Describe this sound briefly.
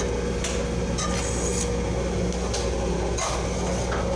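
Irregular scratching and rubbing as thread is handled and drawn across a thread wrap on a wooden dowel, with a hand brushing the work surface. A faint steady hum runs underneath.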